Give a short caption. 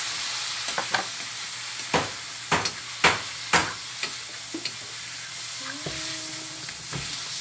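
Raw pork belly and ribs sizzling in hot oil in a wok, while a metal spatula knocks and scrapes against the pan as the meat is stirred.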